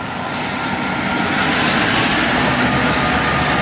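EMD GP9 diesel-electric locomotives, with 16-cylinder two-stroke 567 engines, working under load as the train pulls away, giving a loud, steady engine drone.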